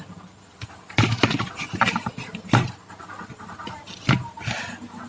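Handling noise as a plastic spool of fishing line is put down: rustling and scraping with a few sharp clicks, the loudest near the middle.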